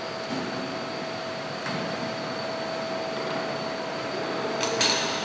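Steady ventilation hum of a cleanroom, with two steady whining tones and a few sharp knocks of hardware being handled, the loudest about five seconds in.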